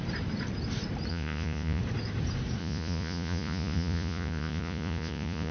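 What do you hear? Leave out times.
Dogs panting steadily in short, quick breaths, over a steady low rumble.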